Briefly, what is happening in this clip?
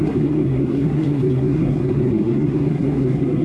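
Steady cabin noise inside a Boeing 737-800 on final approach: the CFM56 jet engines and the airflow make a constant low rumble, with a faint steady high tone above it.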